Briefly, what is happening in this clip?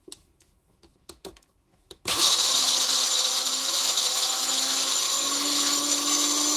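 Small personal blender grinding peanuts in milk.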